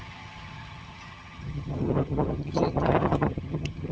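Wind buffeting the microphone in loud, irregular gusts that start about two seconds in, after a fairly quiet start.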